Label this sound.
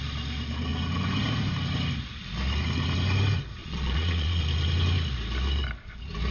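jeep engine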